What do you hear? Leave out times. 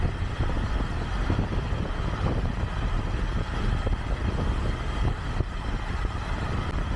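Steady road noise of a vehicle travelling at motorway speed: an even low rumble of tyres on the road surface, unchanging throughout.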